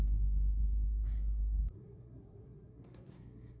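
Steady low rumble of a car interior, with the engine running. It cuts off abruptly about two seconds in and gives way to a much quieter room with a faint steady hum.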